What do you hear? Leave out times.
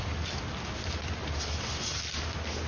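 Soft rustling and a few light ticks of things being handled, over a low steady hum.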